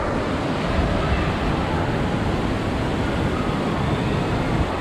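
Steady rush of spraying and falling water from an indoor water park's play structure, cutting off suddenly near the end.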